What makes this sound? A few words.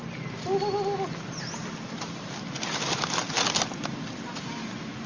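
bird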